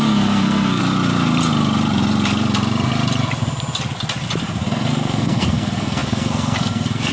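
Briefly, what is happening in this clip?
Bajaj Boxer 100 cc single-cylinder motorcycle engine pulling a trailer loaded with manure, running steadily along a dirt field track.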